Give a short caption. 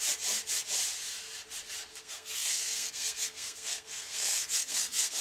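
Bare hands rubbing the back of a sheet of paper laid over an inked Styrofoam printing plate to transfer the ink: a fast run of dry, hissy back-and-forth strokes.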